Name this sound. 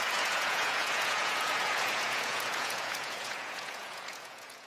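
crowd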